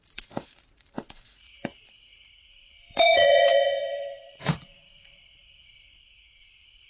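A few faint footsteps, then a doorbell chimes once about three seconds in and rings out for about a second. A sharp click, a door latch being opened, follows soon after. Crickets chirp steadily in the background from about one and a half seconds in.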